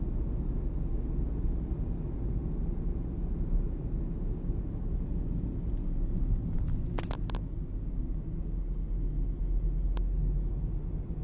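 Car driving along a highway, heard from inside the cabin: a steady low rumble of road and engine noise. A few brief clicks come about seven seconds in and again near the end.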